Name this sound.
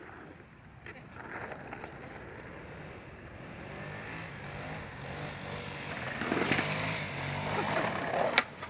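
skateboard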